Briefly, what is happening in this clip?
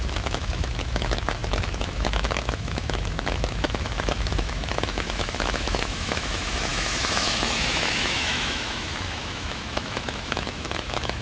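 Steady rain falling, a dense patter of many small drops.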